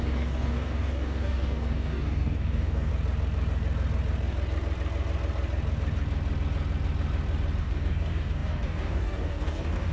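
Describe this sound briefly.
UTB U445 tractor's diesel engine running steadily, heard from inside the cab, with a deep low rumble.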